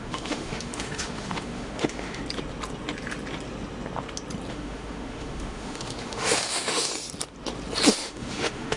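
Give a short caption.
Crisp fried chicken crust being bitten and chewed close to the microphone.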